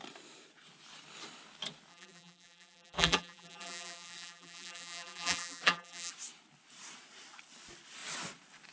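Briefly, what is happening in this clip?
Hand work on a lawn mower's carburettor: scattered clicks and taps of a ratchet and parts.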